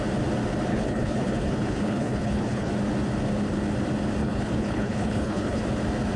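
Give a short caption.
Inside a moving car's cabin: steady road and tyre noise under a low, even engine hum.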